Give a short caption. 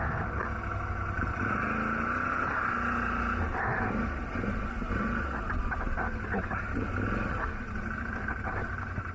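Quad bike (ATV) engine revving hard under load in mud, easing off briefly and revving up again.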